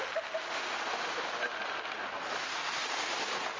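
Large vinyl floor tarp rustling and crinkling as it is dragged and smoothed across a gym floor by many hands, a steady rushing noise.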